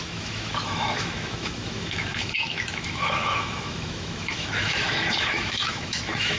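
Close-up chewing of a cheese-sauce-covered hash brown, with scattered short, sticky mouth clicks.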